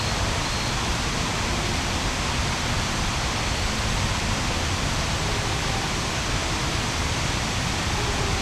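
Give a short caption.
Steady, even rushing noise of an outdoor night city ambience, with no distinct events.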